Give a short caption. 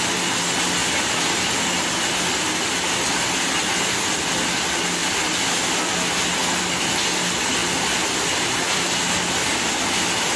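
Corn milling machinery running steadily at work: a continuous loud machine noise with a constant low hum.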